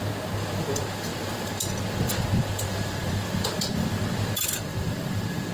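Light metallic clicks and taps of a hand tool against a motorcycle engine's crankshaft and timing-side parts: a few scattered single clicks, a quick pair, and a louder clink about two thirds through. A steady low hum runs underneath.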